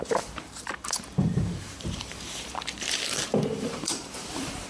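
A man taking sips of water from a glass, then scattered light knocks and paper rustling as he handles an open Bible on a wooden lectern.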